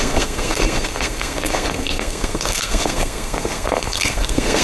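A person chewing a mouthful of soft rolled pastry, with irregular wet mouth clicks and smacks.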